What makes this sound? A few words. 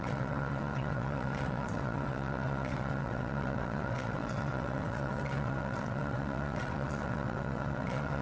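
machine hum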